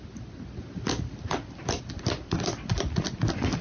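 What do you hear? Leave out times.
Fingers poking and pressing into fluffy slime, making irregular sticky clicks and small pops.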